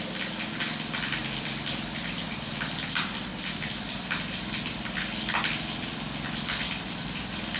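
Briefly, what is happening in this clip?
A jet of water from a hose spraying onto a wet concrete floor, a steady hissing splash with irregular spatters, over a steady low hum.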